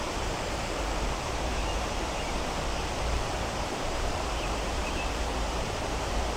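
Steady rushing of creek water flowing over riffles and rocks, with a low rumble underneath and a single click at the very start.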